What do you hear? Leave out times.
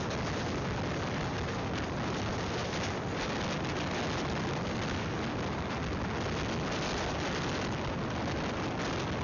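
Loud rumble and wind rush of a moving passenger train, with wind buffeting a microphone held out at the open door.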